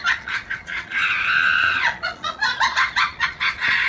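High-pitched cackling laughter in quick bursts, with a held squeal from about one to two seconds in.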